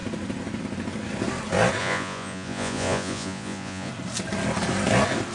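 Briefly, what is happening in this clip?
Trials motorcycle engine revving up and down in repeated bursts as the bike climbs over rocks.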